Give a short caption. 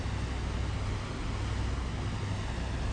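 A 42-foot trawler yacht's engines running steadily under way: a constant low drone with an even hiss over it.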